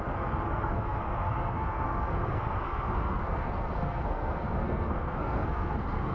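Wind rushing over the microphone and road noise from a bicycle riding along a city street, steady throughout, with a few faint steady whining tones underneath.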